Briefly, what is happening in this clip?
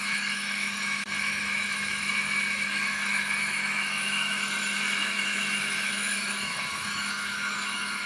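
Small electric motors of a bench battery-charging rig running steadily: a low hum with several steady higher whining tones over it.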